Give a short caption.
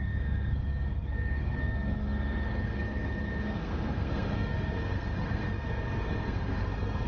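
Cabin noise of an Agusta A109S Grand twin-turbine helicopter in cruise flight: a steady high whine over a heavy low rumble.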